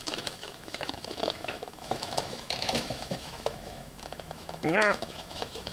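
Cardboard and plastic packaging being handled and pulled apart by hand: faint scattered rustling and small clicks. A brief voice sound, the loudest event, comes about four and a half seconds in.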